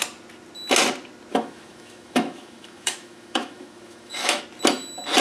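Cordless drill-driver run in a series of short spurts, driving small screws into a plastic heater housing, with clicks and knocks from the plastic casing between spurts.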